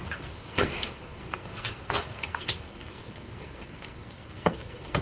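Irregular light clicks and taps of plastic and small metal parts as hands handle the wiring and power switch inside the opened motor housing of a Bosch 1617 router.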